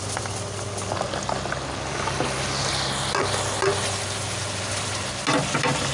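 Cut okra being tipped into a pot of simmering onion-tomato masala, which bubbles and sizzles under a steady low hum. Two sharp knocks come just past the middle and a few more near the end, as utensils strike the pot.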